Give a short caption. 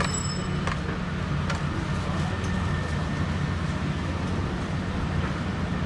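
A steady low mechanical hum with a few light clicks and clinks scattered through it.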